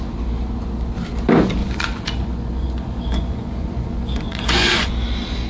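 Tools and small parts handled during a hands-on engine install: a sharp clack about a second in, a few light ticks, and a short scraping rustle near the end, over a low background hum.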